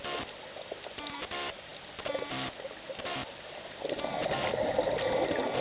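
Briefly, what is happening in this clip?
Muffled underwater sound from a diver's camera.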